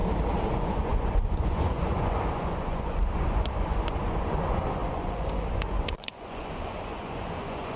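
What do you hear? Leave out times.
Loud, steady low rumble of road traffic on the bridge deck overhead.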